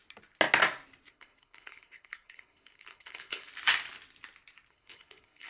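Foil wrapper of a Pokémon booster pack crinkling as it is torn open and the cards are slid out, with loud crackling bursts about half a second in and again around three and a half seconds in.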